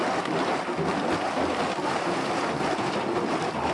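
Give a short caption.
Hailstorm: hailstones pelting down in a dense, steady clatter of countless small impacts.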